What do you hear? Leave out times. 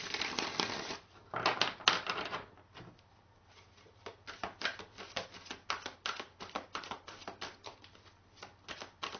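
A deck of tarot cards being shuffled by hand.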